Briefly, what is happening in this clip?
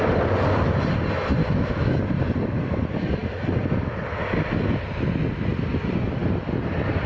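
Fokker 50 twin-turboprop (Pratt & Whitney PW125B engines, six-blade propellers) running on the runway.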